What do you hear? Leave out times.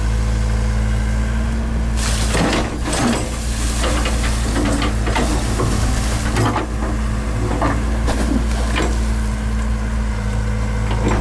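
Diesel engines of two tracked excavators, one a Komatsu PC130, running steadily while digging.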